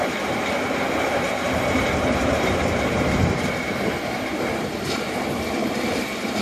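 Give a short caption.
Locomotive-hauled Snälltåget passenger train pulling out, its coaches rolling past with a steady rumble and hum and light wheel clatter over the rail joints.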